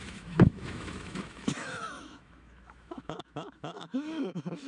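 A festival-ball firework shell bursts with a single sharp, loud bang about half a second in, followed by a short rush of noise that dies away over the next second or two.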